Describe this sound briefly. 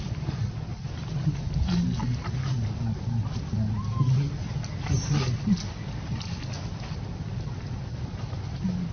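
Macaques moving on a ground of dry leaves, with scattered short crackles and clicks over a low, uneven murmur.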